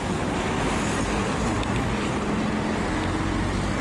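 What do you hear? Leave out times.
Road traffic at a city intersection: cars passing close by, tyres and engines blending into a steady noise, with engines rising in pitch a few times as cars pull through.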